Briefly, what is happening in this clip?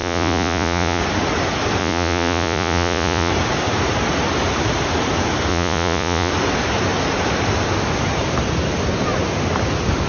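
Water rushing over a rocky cascade.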